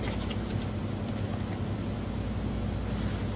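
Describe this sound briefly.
Jars being handled in a foam packing insert: faint rubbing of jar against foam.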